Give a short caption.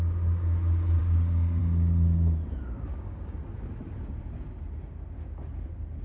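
Class 142 Pacer diesel multiple unit pulling away.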